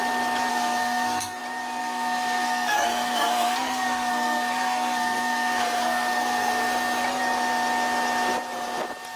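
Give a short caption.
Truck-mounted crane's hydraulic pump running with a steady whine.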